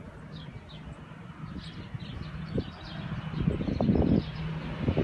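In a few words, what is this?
airplane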